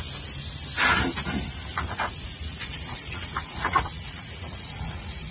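Steady high-pitched drone of insects, with a sharp knock right at the start, a softer knock about half a second in, and a few faint clicks.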